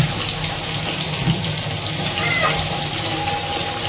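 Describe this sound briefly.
Fish pieces deep-frying in hot oil in a kadhai, a steady sizzle, over a low steady hum.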